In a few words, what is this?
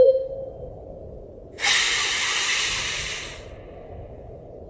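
hiss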